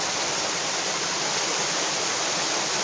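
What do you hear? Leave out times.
River whitewater rushing and churning through rapids in a steady, loud roar of moving water.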